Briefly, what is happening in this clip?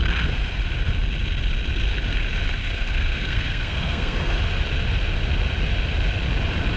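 Steady rush of wind and the engine and propeller of a small single-engine plane, heard through the open jump door, with the wind blowing on the microphone.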